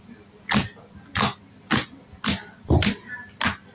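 Fluffy slime made from an Elmer's slime kit being poked with a finger, giving six sharp popping clicks about every half second.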